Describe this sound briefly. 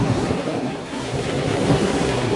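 Soft rushing noise that swells and ebbs.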